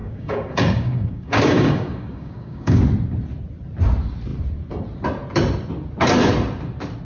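Telescoping bleacher rows clanking and banging as they are pushed and locked by foot: about nine sharp metal knocks at uneven intervals, each ringing on briefly in the hall.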